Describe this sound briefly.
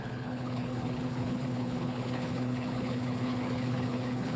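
Heavy diesel engine running steadily with a constant hum.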